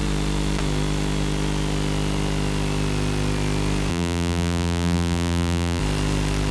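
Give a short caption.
Steady electrical buzzing hum with hiss on the FPV video downlink's audio.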